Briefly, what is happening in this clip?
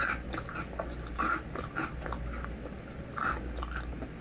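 Close-miked chewing of crunchy Cap'n Crunch cereal.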